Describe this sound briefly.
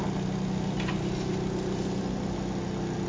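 Small stepper motor driven by a PIC microcontroller, turning a wooden turntable with a steady low hum of several fixed tones.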